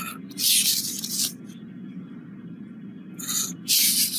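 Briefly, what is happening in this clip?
Felt-tip pen drawing straight lines on paper along a paper straight edge.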